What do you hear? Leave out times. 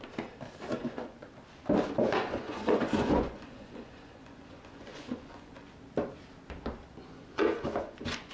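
Cardboard packaging being handled on a cloth-covered table: irregular knocks, taps and rustles as cables and a power supply are packed into their box and boxes are moved.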